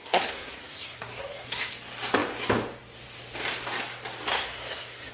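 Cardboard grocery boxes and packaging being handled and set down on a kitchen countertop: a string of light knocks and rustles, with a faint low hum underneath from about half a second in.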